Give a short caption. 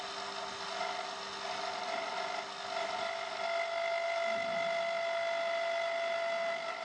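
CNC wood lathe cutting a spinning wooden blank into a spindle: a steady whine from the machine with the hiss of the cutter shaving wood.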